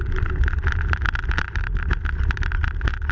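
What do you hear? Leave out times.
Noise from a camera mounted on a bicycle ridden over snow: a loud, steady low rumble of wind on the microphone, with many small clicks and rattles from the bike and tyres throughout.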